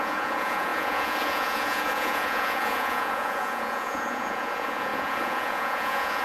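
Steady noise of road traffic passing on busy multi-lane city roads, with no single vehicle or event standing out.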